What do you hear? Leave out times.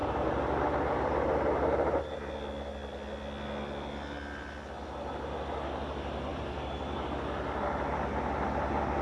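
Table saw with a two-blade adjustable dado head running and cutting box-joint slots in a board held on end against a pin jig.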